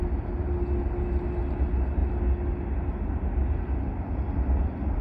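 Distant Alaska Railroad train crossing a steel truss bridge: a steady low rumble, with a faint steady hum that fades out about three seconds in.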